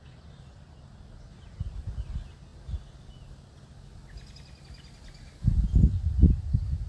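Wind buffeting the microphone outdoors: a low rumble in a brief gust about two seconds in, then a stronger, steadier rumble for the last couple of seconds. Faint bird chirps are heard in between.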